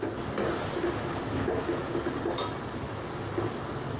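Onion-and-gram-flour koftas sizzling in hot oil in a non-stick kadhai, with a few light clicks of a slotted spatula against the pan as the fried koftas are lifted out.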